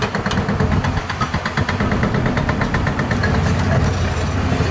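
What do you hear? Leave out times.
A hydraulic rock breaker on a JCB tracked excavator hammering rapidly and continuously into a rock face, with the excavator's diesel engine running underneath.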